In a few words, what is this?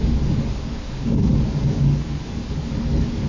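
thunder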